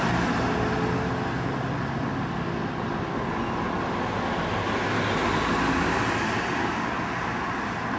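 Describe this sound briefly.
Street traffic.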